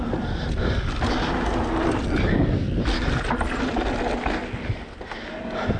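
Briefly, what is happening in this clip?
YT Decoy electric mountain bike ridden fast down a dirt jump line: tyres rolling on dirt and rushing wind on the microphone, with a steady hum underneath.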